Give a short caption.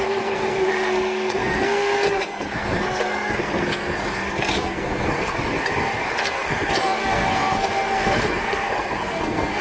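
Truck-mounted borewell drilling rig running.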